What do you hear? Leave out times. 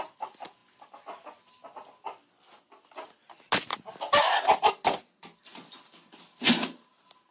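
A rooster clucking and flapping its wings as it attacks a soccer ball, with many sharp knocks and thumps from the ball being struck and bouncing.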